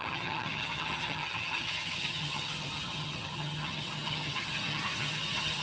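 A masala puri deep-frying in hot oil: a steady sizzle.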